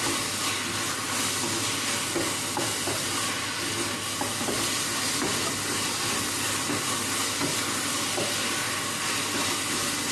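A spoon stirring spaghetti sauce in a stainless steel saucepan on the stove, with irregular scrapes and taps against the pot over a steady sizzle from the pan.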